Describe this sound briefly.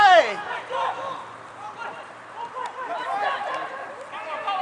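Footballers and spectators shouting across an outdoor pitch during a match.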